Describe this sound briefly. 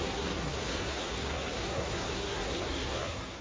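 E5-series Shinkansen bullet trains passing at high speed.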